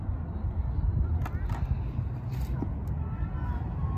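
Open-air background: a steady low rumble with faint, distant voices and a few brief rustles.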